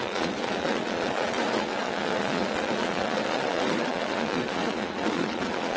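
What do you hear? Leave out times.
A fireworks barrage crackling rapidly and without a break, over the constant noise of a packed stadium crowd.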